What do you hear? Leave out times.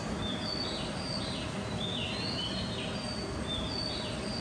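Bird-like chirping.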